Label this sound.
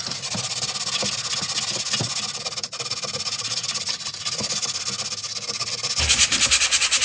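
hand sanding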